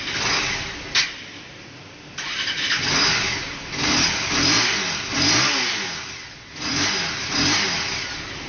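Bajaj Pulsar 220 DTS-i's single-cylinder engine on a chassis dynamometer: a short burst of revs with a sharp click about a second in, then revved up and down about five times in quick succession before dropping back to a steady idle near the end.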